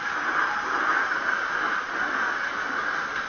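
Waltzer fairground ride running, heard from inside a spinning car: a steady rolling mechanical noise of the cars going round the undulating track, swelling a little about half a second in.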